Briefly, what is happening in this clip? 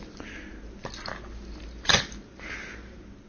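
Small dog play-biting and mouthing a hand: faint scattered clicks of teeth and soft breaths.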